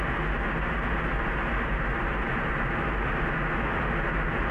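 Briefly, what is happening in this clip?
Layered soft noise for sleep.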